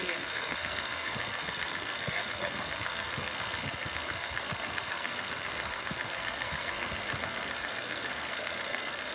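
Supercharged four-cylinder petrol engine of a 2017 Volvo XC90 idling steadily, with a fast, even ticking over the running sound. The engine is being checked for random misfires (code P0300).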